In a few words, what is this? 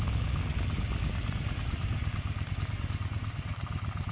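motorcycle engine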